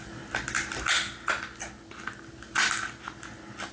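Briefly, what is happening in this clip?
Scissors snipping and cracking through a king crab leg's shell: a run of sharp, irregular snaps and clicks.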